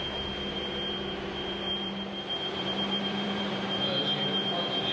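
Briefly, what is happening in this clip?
Steady machinery hum with a constant high-pitched whine over a rushing noise bed, even throughout.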